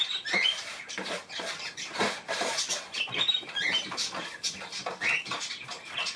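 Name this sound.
hand brush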